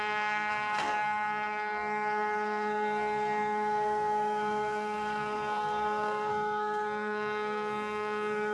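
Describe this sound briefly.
Large passenger ship's horn held in one long, unbroken blast at a steady pitch.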